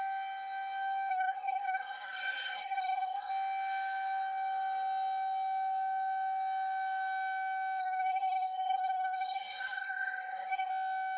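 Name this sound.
warning siren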